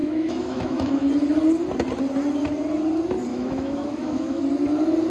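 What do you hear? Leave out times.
Formula 1 cars' turbocharged V6 engines accelerating past in a stream.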